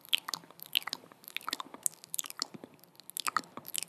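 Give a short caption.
ASMR mouth sounds close to the microphone.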